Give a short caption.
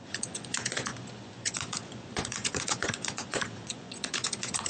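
Typing on a computer keyboard.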